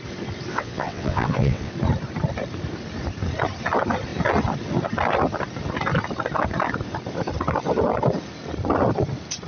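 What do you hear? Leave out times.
Road traffic noise heard from a moving vehicle: engines running and rumbling unevenly in dense traffic.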